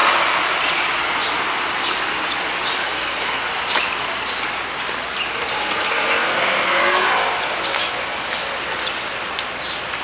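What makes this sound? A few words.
motor scooter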